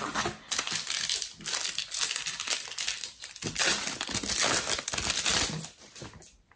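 Plastic wrapper of a Match Attax trading-card packet crinkling as it is torn open and the cards are pulled out, with two sharper rips about three and a half and four and a half seconds in.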